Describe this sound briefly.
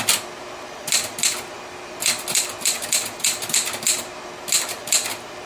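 Manual typewriter being typed on: single keystrikes hitting the paper in short, word-like runs with pauses between them, over a faint steady hum.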